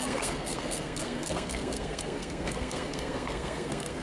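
Small sea waves lapping and washing against shoreline rocks, with frequent short splashes.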